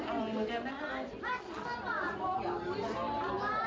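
Several women's voices overlapping, crying and talking, with gliding, wailing pitches.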